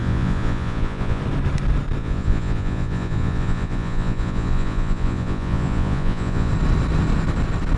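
Motorcycle cruising at highway speed, heard from the rider's camera: a steady engine drone under heavy wind rush on the microphone.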